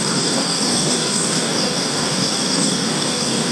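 Steady insect hum: honey bees droning around an open hive, with a high, even, pulsing cricket trill above it. One faint tap comes just after the start.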